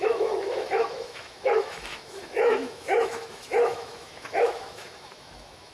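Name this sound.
dog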